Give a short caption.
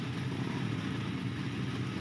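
Racing motorcycles running at the drag-strip start line and being revved.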